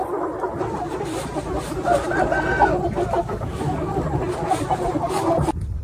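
A large flock of young Minh Du chickens clucking in a dense, continuous chorus, with one louder, drawn-out call about two seconds in. The chorus stops abruptly near the end.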